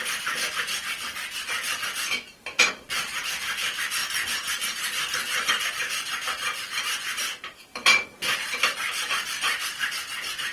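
A hand tool scrubbed fast back and forth over the steel of a forged axe head on the anvil, a dense scratching of many quick strokes. It breaks off twice briefly, each break ending in a sharp knock, and stops shortly before the end.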